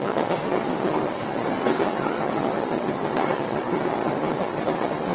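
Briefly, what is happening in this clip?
Yoro Railway electric train running along the line, heard from inside the car: a steady rumble of wheels on rails with scattered clicks over rail joints.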